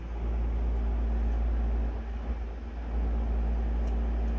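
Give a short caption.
Steady loud drone of running machinery, with a deep rumble and a low hum.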